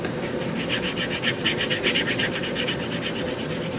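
Paintbrush rubbing watercolor paint onto watercolor paper in quick, faint scratchy strokes, about ten a second, stopping shortly before the end.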